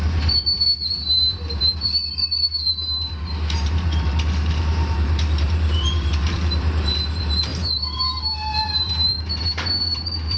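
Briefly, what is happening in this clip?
Freight cars (autoracks, boxcars and tank cars) rolling past close by over a steady low rumble, their wheel flanges squealing on the rail in wavering high tones.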